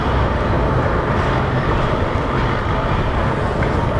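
Steady, loud noisy rumble with a hiss on top and no clear voice or rhythm, unbroken throughout.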